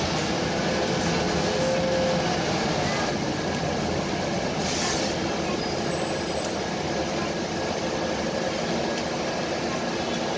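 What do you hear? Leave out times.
Cabin noise inside a Scania K320 articulated bus on the move: a steady rumble of engine and road.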